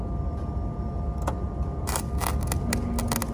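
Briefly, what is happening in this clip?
Gasless flux-core welding arc on steel, crackling in short bursts.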